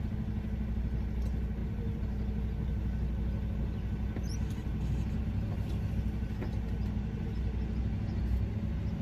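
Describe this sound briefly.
Semi truck's diesel engine running at low speed, heard from inside the cab as the tractor-trailer creeps and maneuvers.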